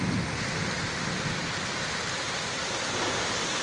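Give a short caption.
Heavy rain pouring steadily in a windstorm, a dense unbroken hiss.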